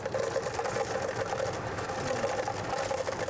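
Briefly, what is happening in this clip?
Steady mechanical running noise with a constant hum.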